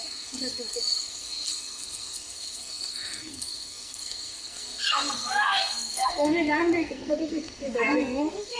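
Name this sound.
speech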